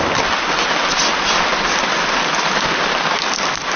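Steady rain falling, with a few sharp ticks close together a little over three seconds in.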